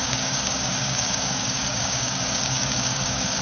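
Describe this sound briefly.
Food sizzling steadily as it fries in a pan, over a steady low hum.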